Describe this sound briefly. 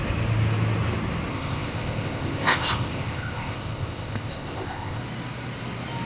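Outdoor dusk ambience.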